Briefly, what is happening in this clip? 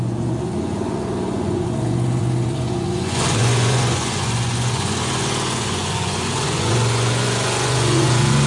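Chevrolet 5.3 LS V8 with a stage 1 cam on an engine dyno cart, running loud: it idles with a few blips.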